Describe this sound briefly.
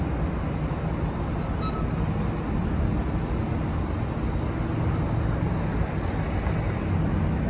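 Steady low rumble of an Amtrak train's diesel locomotives running as the train rolls slowly toward the platform, with a faint, regular high ticking throughout.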